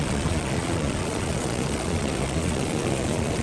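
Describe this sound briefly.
River rapids rushing: a steady, even noise of whitewater pouring over rock ledges.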